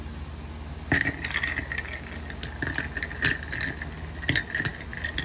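Ice cubes clinking and rattling against a glass bottle as iced coffee is stirred with a straw. The rapid, ringing clinks start about a second in.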